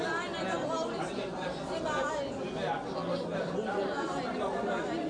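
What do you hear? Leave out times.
Speech only: a woman talking to reporters, with other voices chattering around her.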